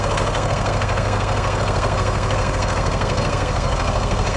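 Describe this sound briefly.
Kohler 17 hp diesel engine of a Wood-Mizer LT15 portable sawmill running steadily.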